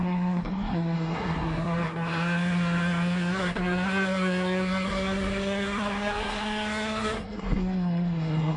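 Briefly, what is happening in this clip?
MINI Cooper S engine at high revs, heard from inside the cabin while driven hard on a track.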